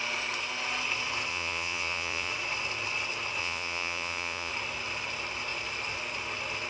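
Electric mixer grinder's motor running at full speed with a steady whine, dry-grinding roasted peanuts, coconut and poppy seeds in a small glass jar.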